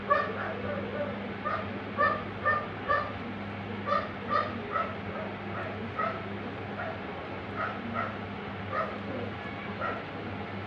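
A pet animal giving short, high-pitched calls over and over, roughly twenty in all, up to about two a second, over a steady low hum.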